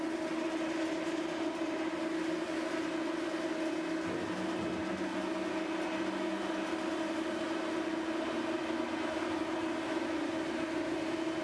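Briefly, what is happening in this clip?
Steady hum of the ferry MV Salish Eagle's onboard machinery, with one strong constant mid-pitched tone and a fainter higher one, while the vessel approaches its berth.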